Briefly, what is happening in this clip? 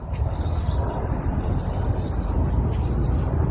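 Fishing reel clicking and rattling with a high, jingling sound as a large catfish pulls against the bent rod, over a steady low rumble.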